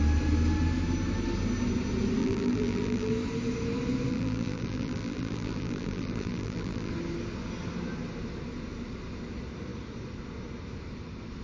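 Koleje Mazowieckie electric multiple unit pulling away, its traction motor whine rising in pitch as it gathers speed over the rumble of the wheels, then slowly fading as it leaves.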